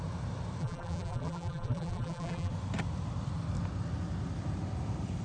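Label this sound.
hum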